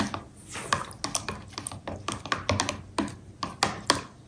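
Plastic spoon stirring water in a clear plastic tub, clicking and knocking against the tub's sides and bottom in quick, irregular taps, about five a second.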